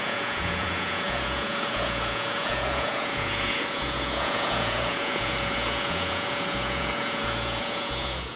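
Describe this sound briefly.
Electrolux Twin Turbo upright vacuum cleaner, freshly reassembled, switched on for a test run.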